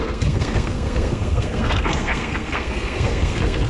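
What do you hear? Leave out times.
A mountain bike ridden fast down a dirt trail: steady wind buffeting on the camera's microphone, tyre noise on dirt, and frequent short knocks and rattles from the bike over bumps.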